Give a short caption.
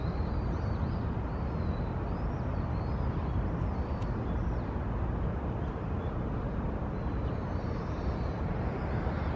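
Many short, high bird chirps in bouts over a steady low outdoor rumble, with a couple of brief clicks.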